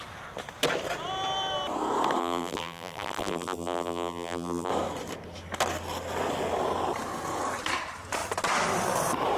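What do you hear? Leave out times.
Skateboard wheels rolling on concrete, broken by many sharp cracks of the tail popping and the board landing.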